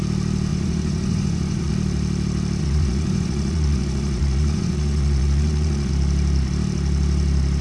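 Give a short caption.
2023 Yamaha MT-09's inline three-cylinder engine, breathing through a de-catted Two Brothers full exhaust, idling steadily on a cold start after a brief flare as it catches.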